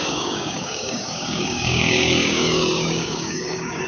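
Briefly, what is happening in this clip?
Road traffic passing close by, buses, cars and motorcycles, with engine drone swelling and fading as each vehicle goes past.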